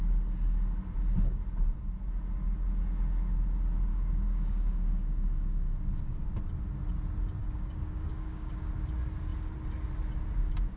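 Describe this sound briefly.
A car driving slowly: the steady low rumble of its engine and tyres on the road.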